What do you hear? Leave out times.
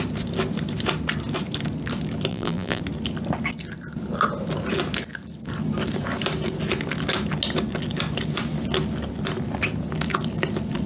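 Close-miked eating sounds: chewing and biting with many small wet mouth clicks and crunches, from eating green grapes and strawberry cream cake.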